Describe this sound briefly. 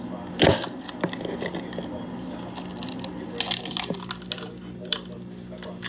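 Kitchen clatter.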